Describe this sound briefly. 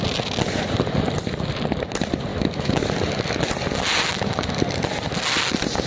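Many consumer fireworks going off at once: rockets, ground fountains and firecrackers. They make a steady crackling din with frequent sharp bangs at irregular intervals.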